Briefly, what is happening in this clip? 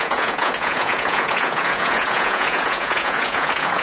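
A crowd applauding: many hands clapping in a long, steady round.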